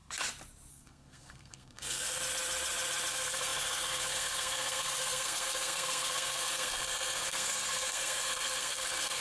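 A few light plastic clicks, then the small electric motors and pneumatic pumps of a motorised Mould King 19002 pneumatic crane truck model start about one and a half seconds in and run steadily while the pneumatic crane boom folds down.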